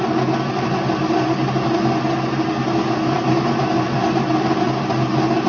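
KitchenAid Artisan burr coffee grinder running steadily, grinding a timed dose of coffee beans into a portafilter. It is an even motor hum with a steady pitch.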